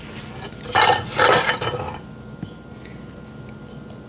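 Kitchen handling noises: two short rustling scrapes about a second in, from a gloved hand working dough in a stainless steel mixing bowl, then a couple of faint clinks.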